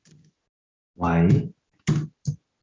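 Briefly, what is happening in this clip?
Computer keyboard keys clicking irregularly as code is typed, mostly faint.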